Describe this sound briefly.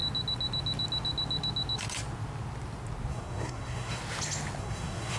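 Camera self-timer counting down.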